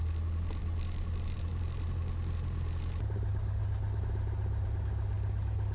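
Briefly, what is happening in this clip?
Light aircraft's piston engine and propeller droning steadily, heard from inside the cockpit.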